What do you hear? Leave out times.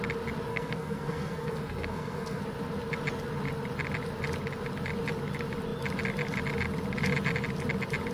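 Wind rushing over the microphone and tyres rolling on asphalt from a moving bicycle, with a steady hum and light clicking throughout.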